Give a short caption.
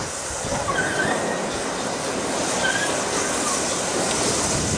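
Railway carriage wheels running on the track, heard from an open window of the moving train: a steady rumble with rhythmic clatter over the rail joints.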